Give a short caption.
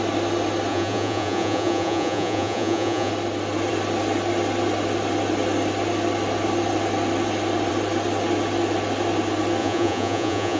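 Steady mechanical hum and hiss of a running machine, unchanging throughout.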